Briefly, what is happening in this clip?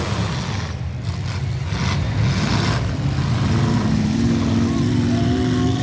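Several demolition derby cars' engines running and revving loudly together, a dense steady mass of engine noise.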